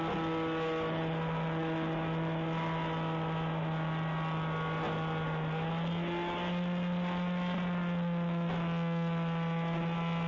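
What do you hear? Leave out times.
Electric orbital sheet sander running continuously on bare wood, a loud steady hum.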